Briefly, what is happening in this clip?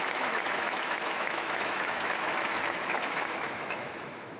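Audience applauding.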